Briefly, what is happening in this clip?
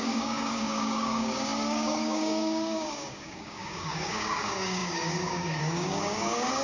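Drift cars' engines revving hard, their pitch climbing and falling again and again as the cars slide, over the hiss of spinning, skidding tyres.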